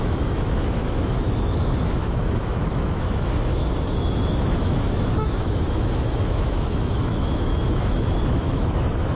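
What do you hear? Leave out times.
Wind rushing over the microphone and tyre and road noise from an electric scooter riding at steady speed, a dense, unbroken rush with a thin steady high whine over it.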